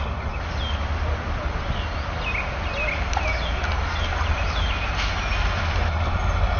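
Low, steady rumble of approaching twin WDG4 (EMD GT46MAC) diesel locomotives, faint with distance, with small birds chirping over it.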